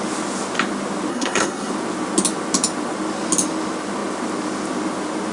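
Scattered clicks of a computer keyboard, about eight short taps over the first three and a half seconds, then only a faint steady hum.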